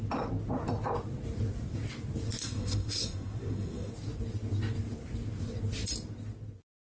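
Metal spoons clinking against each other and the pot as pieces of butter are scraped off onto the rice: a few sharp light clicks, the last the loudest, over a low steady hum.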